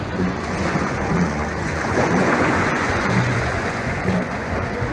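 Seawater splashing and sloshing around a dive ladder as helmeted divers step down into it, with a faint low pulse recurring roughly once a second underneath.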